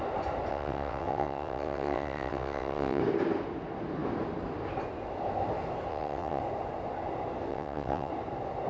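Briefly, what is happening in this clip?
Saikyō Line electric commuter train running, heard from inside the train: a steady rumble of wheels on rail with scattered clicks over rail joints and points.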